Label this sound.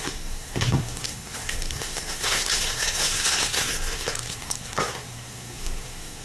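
card pack wrapper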